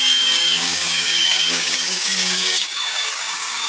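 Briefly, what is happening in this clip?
Chainsaw cutting wood, its pitch dipping and rising as the chain bites.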